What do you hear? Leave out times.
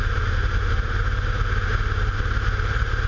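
Steady drone of an aircraft's engine and propeller, heard from a camera mounted on the aircraft in flight.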